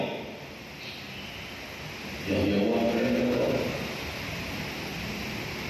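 A man's voice through church loudspeakers, one drawn-out phrase of the homily near the middle, with pauses of steady low background noise on either side.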